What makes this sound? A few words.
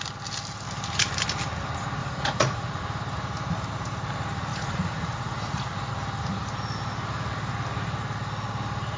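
seasoning sachet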